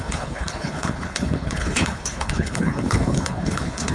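Indistinct chatter of a crowd of people, over a steady low rumble, with many scattered sharp clicks and taps.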